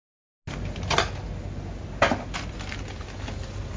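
Hands unpacking a new motorcycle battery, with scissors cutting its plastic bag: a few sharp clicks and handling noises, the two loudest about a second apart, over a steady low hum. The first half second is silent.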